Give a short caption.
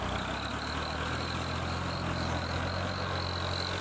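Tractor diesel engine idling steadily.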